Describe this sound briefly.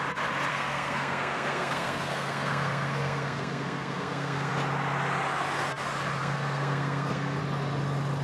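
Diesel engine of a railroad maintenance-of-way locomotive crane running with a steady low hum as it slowly hauls gondola cars along the track. Road vehicles pass close by several times, each rising and fading as a swell of tyre noise.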